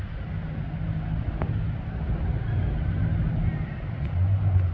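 Steady low engine rumble with held low droning tones that drop in pitch about four seconds in, over a haze of outdoor noise, with one sharp click about one and a half seconds in.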